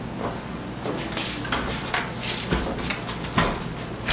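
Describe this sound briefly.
Scattered knocks, clunks and rattles of a heavy steel gun safe being moved on a hand truck over floor protection.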